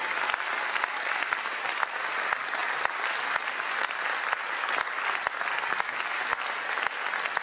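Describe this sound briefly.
Audience applauding.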